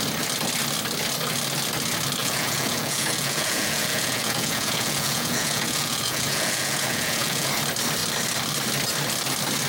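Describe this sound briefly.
Spinning-bike flywheels whirring steadily as riders pedal, with a constant low hum that grows gradually louder.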